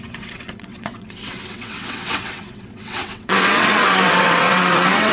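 Electric jug blender switched on about three and a half seconds in and running loud, blending spinach and kale. Its motor pitch dips and recovers while it runs. Before that, only soft handling noise.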